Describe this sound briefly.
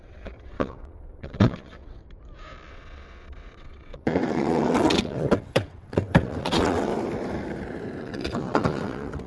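Skateboard on concrete: two sharp pops and clacks of the tail and wheels, typical of a pop shuvit attempt.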